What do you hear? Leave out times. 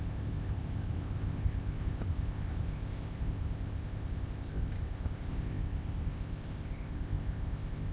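Steady engine and road noise inside a diesel lorry's cab, cruising at motorway speed: an even low rumble with no change.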